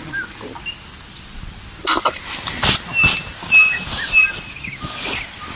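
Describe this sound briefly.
Scattered sharp cracks and crunches from an elephant feeding on marula fruit, with short bird chirps and whistles in between.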